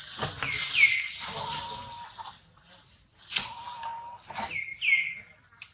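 Outdoor bird calls: repeated high chirps, with two calls sliding downward in pitch, one about half a second in and one near the end, and a couple of brief steady whistled notes between them.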